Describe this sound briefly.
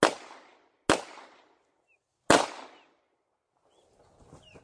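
Sig Sauer P320 X V-TAC pistol fired during an action-shooting stage.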